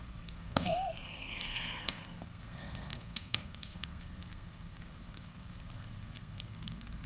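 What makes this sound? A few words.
plastic toy parts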